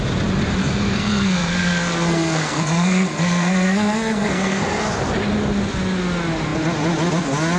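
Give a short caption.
KZ 125 shifter kart's 125cc two-stroke engine at racing revs, heard onboard, its pitch dipping and climbing back several times.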